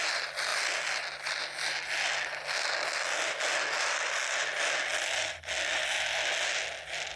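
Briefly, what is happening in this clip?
Turbo Racing C64 1:76 micro RC drift car driving and drifting on a laminate floor: its tiny electric motor and gears whir and rattle while its hard drift tyres scrape and slide.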